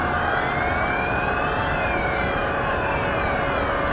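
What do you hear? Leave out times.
Several police sirens wailing at once, their pitches sliding up and down out of step with each other, over a steady background rumble.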